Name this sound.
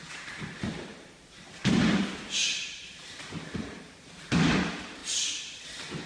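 body thud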